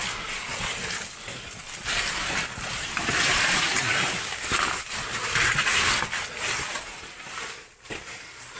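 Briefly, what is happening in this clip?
Rustling, scraping and knocking of a caver clambering through rock boulders with the phone in hand, its microphone rubbing against clothing and rock.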